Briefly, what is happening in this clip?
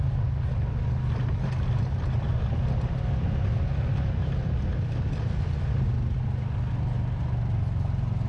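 Honda Foreman ATV's single-cylinder four-stroke engine running while riding a dirt trail, a steady low drone.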